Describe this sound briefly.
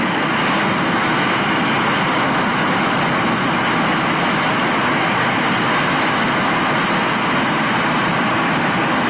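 Twin MiG-21 jet engines of a Big Wind firefighting vehicle running steadily at high power, with water pumped into their exhaust stream: a loud, continuous, unbroken jet noise.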